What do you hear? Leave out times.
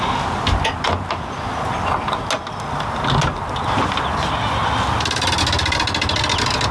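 Latch and plywood door of a wooden chick coop being worked open.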